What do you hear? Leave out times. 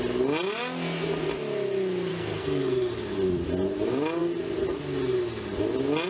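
Nissan 350Z's VQ35DE Rev Up V6 heard at the exhaust, breathing through a Motordyne XYZ Y-pipe and high-flow catalytic converter.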